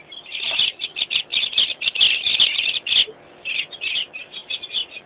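A flock of birds calling in a dense run of quick chirps, starting about half a second in, with a short break a little past the middle.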